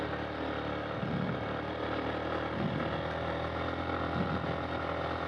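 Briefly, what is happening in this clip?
Motorcycle engine running under load, its pitch rising and falling.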